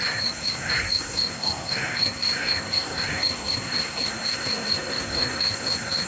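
Forest insects chirping in a fast, steady pulse of about five a second over a high, even insect hiss. Another animal gives a short, repeated call about twice a second, which stops about halfway through.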